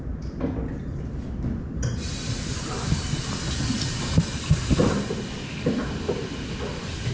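Kitchen sink tap running. The water starts abruptly about one and a half seconds in and is shut off near the end, with two sharp knocks about halfway through.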